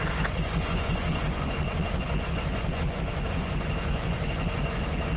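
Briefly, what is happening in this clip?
Freight diesel locomotive horn giving a few short, loud blasts.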